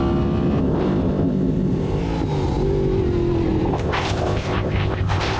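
Yamaha R1M sportbike's inline-four engine, its note falling as the throttle is rolled off, then running steadily. From about three and a half seconds in, loud rough, gusty noise covers it as the bike runs off the pavement edge.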